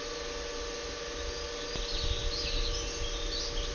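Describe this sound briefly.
Outdoor ambience: a steady low rumble and a constant hum.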